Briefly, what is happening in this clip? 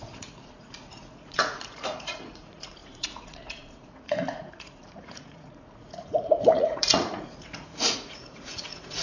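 Close-up eating sounds: wet, squishy chewing and fingers working through curry and rice, with scattered clicks and clinks against steel plates.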